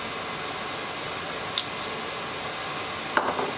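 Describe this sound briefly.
A fan running steadily, a constant rushing noise throughout.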